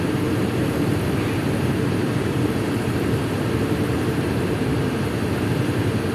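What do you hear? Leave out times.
Steady drone of heavy machinery running, level and unchanging, with a low constant hum in it.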